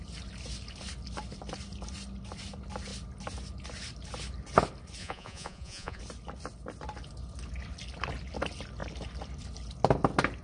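Water from a garden hose trickling and dripping onto wet rocks and paving, with many small clicks and knocks of stones being handled. There is a sharper knock about four and a half seconds in and a quick cluster of knocks near the end.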